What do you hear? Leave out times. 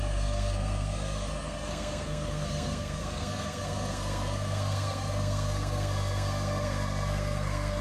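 Small tandem asphalt roller working over fresh tarmac, its diesel running with a steady deep hum.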